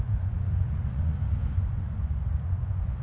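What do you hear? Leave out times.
Low, fluttering rumble of wind buffeting the microphone, with short high chirps from small birds scattered throughout.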